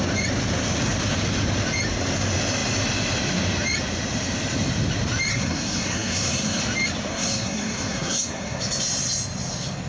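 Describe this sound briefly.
Double-stack container freight train's well cars rolling past at trackside: steady rumble and wheel-on-rail noise.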